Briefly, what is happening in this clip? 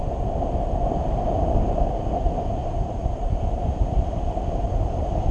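Steady wind noise from air rushing past the camera's microphone on a paraglider in flight.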